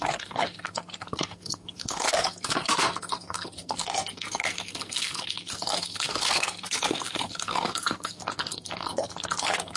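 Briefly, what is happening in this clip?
Shiba Inu chewing raw chicken feet, crunching the small bones in a quick, irregular run of biting cracks that goes on without a break.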